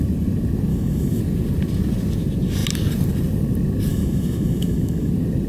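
Steady low rumble of wind buffeting the microphone, with a single short crunch of a footstep in snow about three seconds in.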